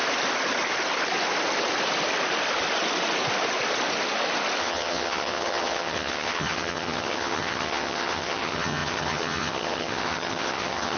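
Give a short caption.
Water rushing over a beaver dam, spilling through the sticks in a row of small cascades: a steady, even rush.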